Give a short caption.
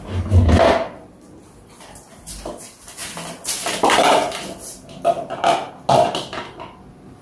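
German Shepherd puppy moving about and playing on a tiled floor: irregular knocks, thuds and scuffs.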